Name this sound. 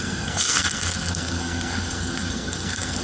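axe head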